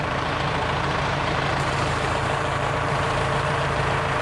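Kubota M6-142 tractor's diesel engine running steadily at low revs, a little louder after the first second.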